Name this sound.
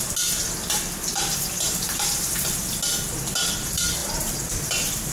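wok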